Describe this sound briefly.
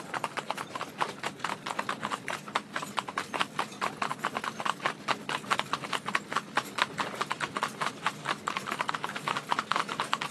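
Hooves of three Shetland ponies trotting together on a tarmac road: a rapid, steady run of overlapping clip-clop hoofbeats.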